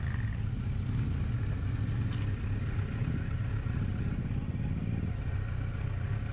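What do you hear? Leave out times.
Kawasaki Z900's inline-four engine running steadily at low speed while the bike is ridden slowly over a dirt lot.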